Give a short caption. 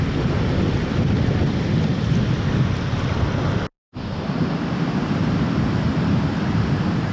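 Wind buffeting the microphone over the wash of Caspian Sea surf.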